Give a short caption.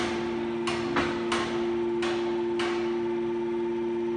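Hydraulic power unit of a 200-ton metal shaving baler running with a steady hum. Sharp knocks come and go over it, with a quick run of them late on.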